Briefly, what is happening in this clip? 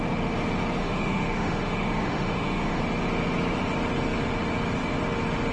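John Deere tractor's diesel engine running steadily at working speed in the field.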